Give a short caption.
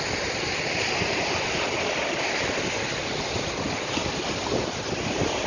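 Small ocean waves breaking and washing up the beach.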